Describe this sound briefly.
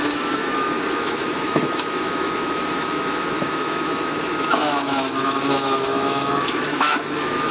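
Electric centrifugal juicer's motor running as carrots are pushed down the feed chute and shredded.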